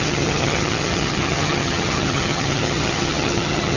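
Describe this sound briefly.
Hurricane wind with driving rain: a loud, steady rushing noise.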